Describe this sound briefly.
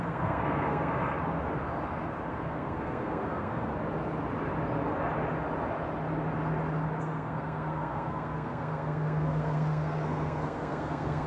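Jet engines of a Boeing 737-800 on approach overhead.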